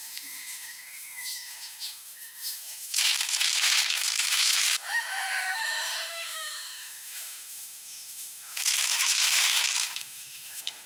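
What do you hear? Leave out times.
A rooster crowing repeatedly, with chickens clucking, between short, louder bursts of scraping and rustling from hands working wet sand and stones.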